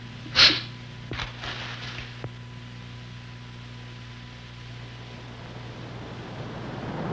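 A man gives one sharp, sneeze-like nasal burst about half a second in, followed by a few fainter sniffs, over a steady low hum from the old film soundtrack. In the last couple of seconds a rushing noise rises steadily as he draws in for a drawn-out, slowed-down sneeze.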